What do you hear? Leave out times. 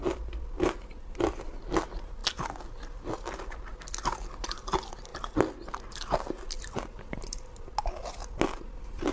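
Ice covered in dry matcha powder being bitten and chewed right at close-up lapel microphones.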